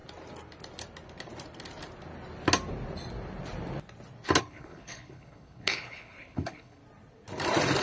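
A Batala Sartaj straight-stitch sewing machine stitching fabric in short runs, its needle mechanism clicking rapidly, with a couple of sharper knocks and a louder stretch of stitching near the end.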